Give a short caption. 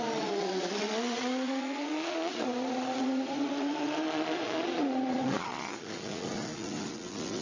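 Sport motorcycle engines revving hard and backing off again and again, the pitch swooping up and down, during stunt riding and wheelies.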